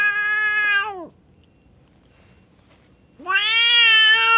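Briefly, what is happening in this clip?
Cat yowling, the drawn-out warning howl of a cat standoff: two long loud calls.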